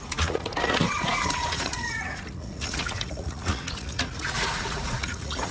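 Water splashing and sloshing in uneven bursts.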